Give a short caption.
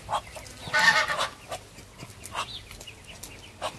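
Muscovy ducks and ducklings foraging close by: scattered short clucking calls among many sharp pecking and scratching clicks.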